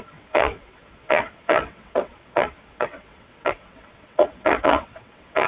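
Chalk writing on a chalkboard: about a dozen short, irregular taps and scratches as the letters are written.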